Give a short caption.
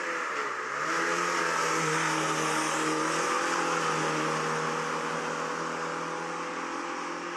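Fiat 125p rally car's engine revving hard under load, its pitch dropping sharply several times as it shifts gear or lifts off for corners.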